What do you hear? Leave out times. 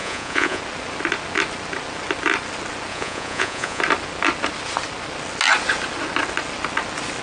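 Small screwdriver working screws out of a circuit board in a plastic card-terminal case: irregular light clicks and ticks of the tip in the screw heads and of screws and plastic being handled.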